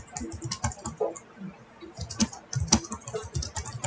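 Typing on a computer keyboard: a fast, irregular run of key clicks, briefly thinning out about halfway through.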